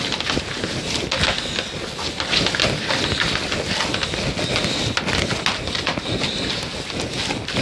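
Gloved hands mixing and kneading a raw ground-meat meatball mixture in a plastic bowl: irregular squishing and slapping, with a few sharp clicks.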